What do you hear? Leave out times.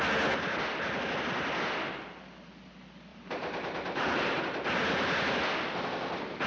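Machine-gun fire on a film soundtrack: several long bursts, one after another, with short breaks between them.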